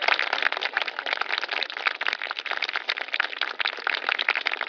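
A crowd of spectators applauding: dense clapping from many hands.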